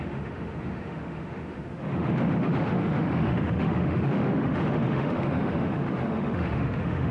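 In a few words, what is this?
rumble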